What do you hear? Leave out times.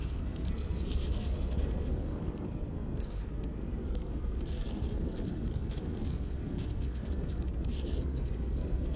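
Onboard sound of a HobbyZone Champ ultra-micro electric RC airplane in flight: air rushing over the tiny onboard camera's microphone as a steady low rumble.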